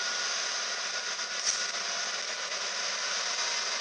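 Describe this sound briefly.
A Class 66 diesel freight train passing at a steady speed, its hopper wagons giving a steady noise of wheels on rail.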